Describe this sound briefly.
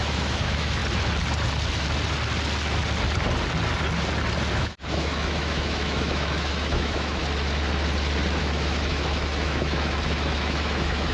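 Heavy equipment running steadily while grading passes are made on a freshly rocked gravel road: a loud, even rushing noise over a constant low hum.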